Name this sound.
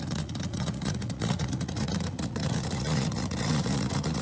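drag car engine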